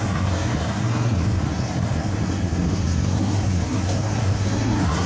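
Steady low rumble of road traffic, unbroken throughout.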